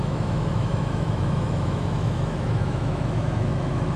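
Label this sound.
RC car handling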